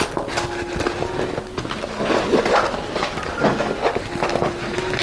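Irregular rustling and crinkling of a rolled diamond-painting canvas and its plastic cover film as it is unrolled and handled, with scattered soft ticks and taps.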